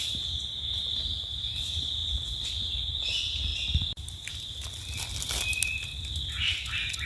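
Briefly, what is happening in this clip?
A steady, high-pitched insect drone.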